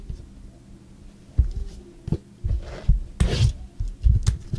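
Trading card packs and boxes handled on a tabletop: a sharp click, then a run of soft thumps and knocks with a brief rustle, over a faint steady hum.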